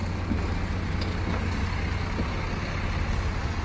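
Rear-loading garbage truck engine running steadily at idle, a low drone under a steady hiss.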